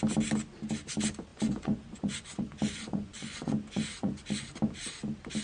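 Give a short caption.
An abrasive rubber block rubbed back and forth over the steel blades of bonsai pruning shears to scour off dirt.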